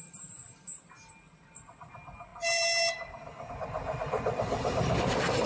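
Blue České dráhy passenger multiple-unit train sounding one short horn blast about two and a half seconds in, then approaching and passing close by. Its rumble and wheel clatter on the rails grow steadily louder.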